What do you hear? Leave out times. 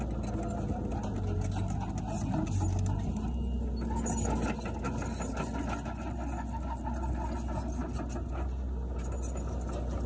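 Diesel engine of heavy earthmoving machinery running steadily.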